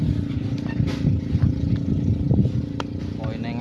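A steady low engine hum, with a faint sharp click about three seconds in.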